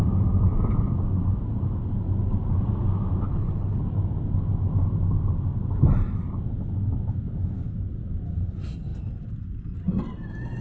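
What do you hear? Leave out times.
Cabin noise inside a Luidor-223237 minibus built on a Mercedes-Benz Sprinter Classic: the diesel engine and tyres rumble steadily as it drives.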